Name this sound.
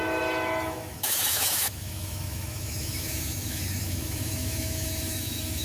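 freight train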